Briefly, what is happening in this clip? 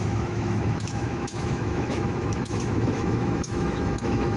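Diesel-electric locomotive passing slowly at close range, its engine running with a steady low drone and hum, with sharp clicks and knocks from the wheels on the track at irregular intervals.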